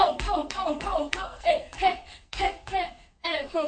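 A woman vocalizing the dance count in short, wordless sung syllables like "ha" and "taa", about three a second, each falling in pitch, with sharp taps in among them.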